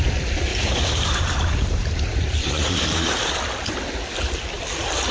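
Small waves lapping on a pebble shore, a steady wash of water over stones. Wind rumbles on the microphone until about two and a half seconds in, and there is a single faint click near the end.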